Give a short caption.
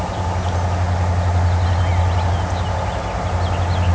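Low steady hum of a distant diesel locomotive engine, slowly growing louder as the train approaches, with small birds chirping over it.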